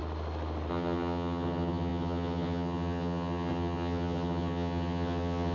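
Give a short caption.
Caterpillar diesel engine of a 1984 Peterbilt 362 cabover running at highway speed.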